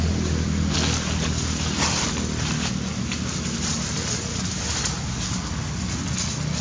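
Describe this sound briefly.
Dry fallen leaves rustling and crunching in short bursts as young macaques wrestle on them, over a steady low hum.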